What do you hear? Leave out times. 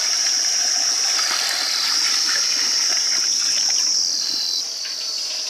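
Insect chorus chirring steadily at a high pitch.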